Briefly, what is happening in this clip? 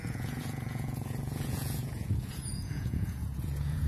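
An engine running at low revs nearby.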